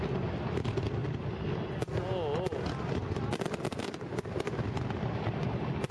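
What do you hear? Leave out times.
Aerial firework shells bursting in rapid succession: a dense, continuous barrage of bangs with no pause.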